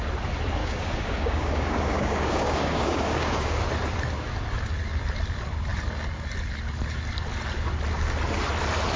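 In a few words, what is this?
ocean waves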